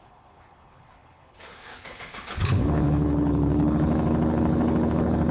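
2014 Ford Mustang's 3.7-litre V6 being started: the starter cranks for about a second, the engine catches about two and a half seconds in and settles straight into a loud, steady idle.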